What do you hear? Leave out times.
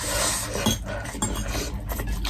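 A fork and spoon clinking and scraping against plates, faint.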